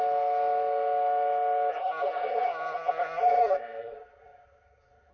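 Paddle steamer's steam whistle blowing one long chord of several notes at once, held steady, then dropping away about three and a half seconds in and dying out soon after.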